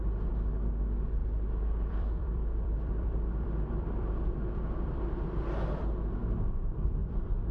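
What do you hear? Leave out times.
Road noise inside a moving car: a steady rumble of engine and tyres. Oncoming vehicles pass by briefly a few times.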